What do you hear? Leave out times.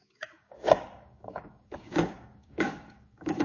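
Plastic toy garbage truck's side-loader arm worked by hand, clicking and clacking as it lifts a toy bin up to tip it into the hopper.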